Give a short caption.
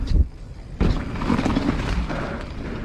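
Hardtail mountain bike ridden over a dirt jump line.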